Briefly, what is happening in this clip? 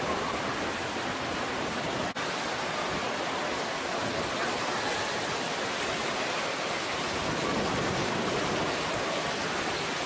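Steady outdoor street ambience on a quiet city avenue: an even hiss of distant traffic and air.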